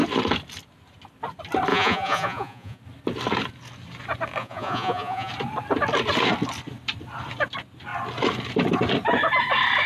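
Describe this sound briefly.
Chickens clucking in a string of short calls.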